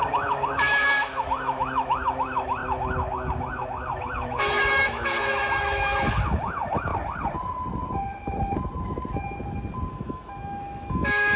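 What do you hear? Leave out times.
Emergency vehicle siren, loud, sounding a fast warbling yelp.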